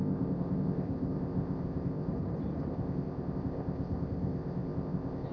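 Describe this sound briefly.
Steady jet airliner cabin noise heard at a window seat in flight: the drone of the engines and the rush of air over the fuselage, with a constant low hum.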